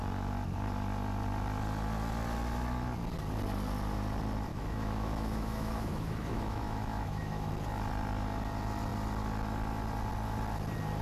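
KTM Duke 250's single-cylinder engine running loud at road speed, its pitch stepping up and down several times as the throttle and gears change.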